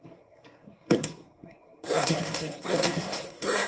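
A single click about a second in, then a household straight-stitch sewing machine stitching from about two seconds in, sewing the straight-stitch outline of a buttonhole.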